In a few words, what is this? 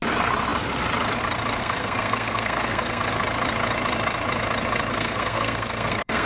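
engine sound effect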